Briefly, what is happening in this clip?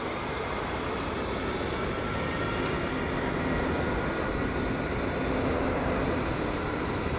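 British Rail Class 03 diesel shunter D2112 hauling a train of empty wagons, with its Gardner diesel engine and steady rolling noise.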